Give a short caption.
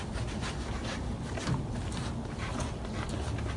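Moose licking road salt off a pickup truck's tailgate: faint, irregular licking and rubbing clicks.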